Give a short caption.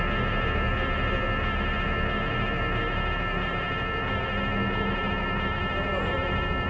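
Steady droning soundscape: many held high tones layered over a low rumble, unchanging throughout.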